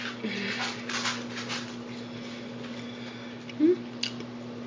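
Close-miked eating sounds from a mouthful of meatloaf: wet mouth clicks and smacks in the first two seconds, then a short rising "mm" hum a little before four seconds in, the loudest moment. A steady low hum runs underneath.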